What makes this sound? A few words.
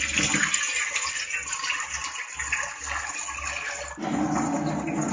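boiling water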